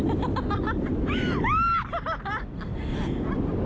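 Wind rushing over the microphone and a boat's engine and water noise, with excited high-pitched voices: a string of quick squeals and one drawn-out shriek rising and falling about one and a half seconds in.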